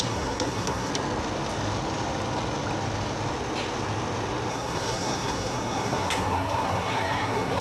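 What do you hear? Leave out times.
Kitchen work with steel bowls: a steady machine hum under scattered sharp clicks and taps.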